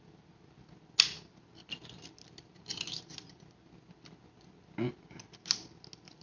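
Metal padlock and keys being handled: a sharp click about a second in, short metallic jangles around two and three seconds in, and more clinks and a knock near the end.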